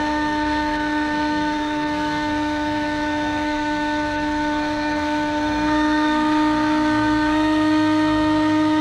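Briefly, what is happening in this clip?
Wind rushing over the microphone.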